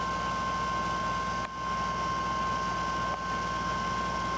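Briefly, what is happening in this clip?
Fire engine's engine running steadily.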